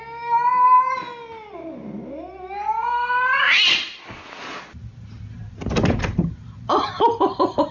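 Domestic cat giving one long drawn-out meow-yowl that rises, holds, sags and then climbs high again over about four seconds. Near the end comes a separate short burst of about six quick sharp pulsed sounds in a second, the loudest part.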